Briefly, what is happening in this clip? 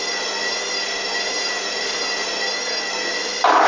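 Front-loading washing machine (Hoover DYN 8144 D) drum motor turning the wash.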